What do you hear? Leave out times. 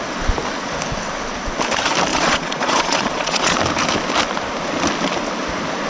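Steady rush of a fast river, with intermittent rustling and clicking as a cast net with lead sinkers is untangled and handled on the rock.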